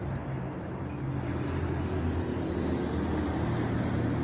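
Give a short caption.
Outdoor ambience: a low engine rumble grows louder.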